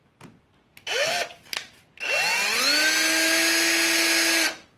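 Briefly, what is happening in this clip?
Cordless drill-driver with a socket running in the clutch spring bolts on a Yamaha YBR 125 clutch pressure plate.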